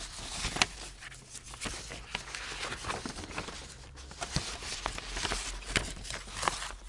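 Rustling and small clicks and knocks of things being handled close to the microphone, dying away near the end.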